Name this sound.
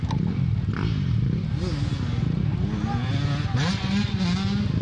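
dirt bike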